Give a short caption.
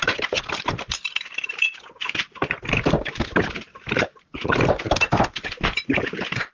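Irregular metal knocks and clinks of hand tools working on a steel boom pin and its bushing joint.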